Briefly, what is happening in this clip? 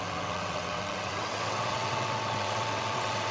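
A 1997 GMC C7500 digger derrick truck's engine runs steadily while the boom's hydraulics are worked.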